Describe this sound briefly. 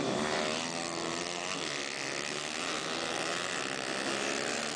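Several racing pit bike engines revving hard, overlapping as their pitches rise and fall with throttle and gear changes.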